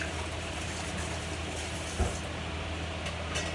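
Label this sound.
kitchen utensils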